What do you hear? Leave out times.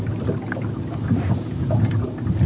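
Wind rumbling on the microphone and water lapping against the hull of a bass boat sitting on the lake, with scattered small knocks and taps on the boat.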